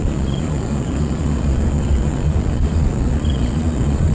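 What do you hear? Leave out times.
Summer insects sounding in a steady high drone with faint regular chirping, over a continuous low rushing noise of flowing river water.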